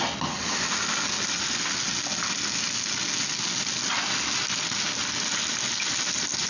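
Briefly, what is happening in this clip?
Carrot-and-egg omelette mixture frying in hot oil in a nonstick pan.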